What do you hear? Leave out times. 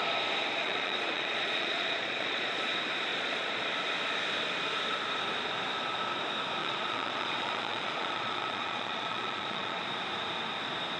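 F-35 Lightning II's F135 turbofan jet engine running steadily on the ground at low power, a loud even rush of noise with a steady high whine over it; the engine is kept running for hot-pit refuelling.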